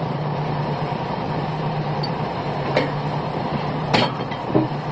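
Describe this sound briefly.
Pulling unit's engine running steadily with a low hum, and a couple of sharp clanks as the crew handles tubing.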